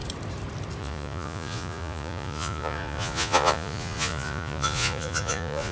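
Wooden chopsticks clinking and scraping against a stainless steel cooking pot, a few scattered knocks with the loudest about three seconds in, over a steady low background hum.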